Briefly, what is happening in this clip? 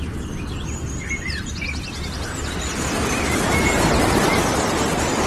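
Nature ambience.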